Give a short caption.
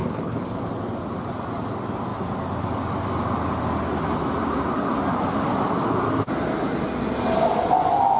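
Diesel intercity bus engines running and moving about, with general traffic noise.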